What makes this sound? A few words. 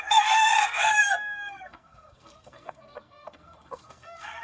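rooster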